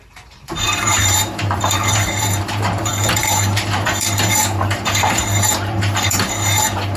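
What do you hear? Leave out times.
Miele WS 5405 front-loading washing machine in its main wash: the drum motor hums while the load tumbles with regular clinks and knocks.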